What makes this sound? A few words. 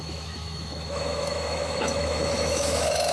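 wood lathe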